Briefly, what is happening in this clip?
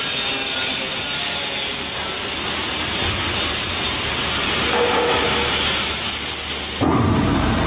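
Tyre debeader machinery running with a steady, loud hissing, rasping mechanical noise.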